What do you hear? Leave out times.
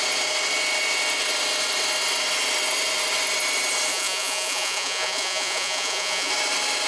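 Lathe machining aluminium rod under flood coolant: the spindle and motor running steadily with coolant splashing over the work.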